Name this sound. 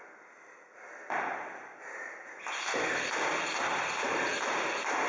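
jump rope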